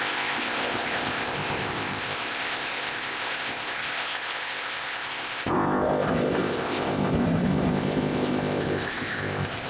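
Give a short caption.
Steady rain.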